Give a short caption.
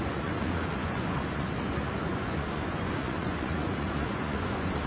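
Steady rushing of a flooded river's fast-flowing water, an even noise at a constant level.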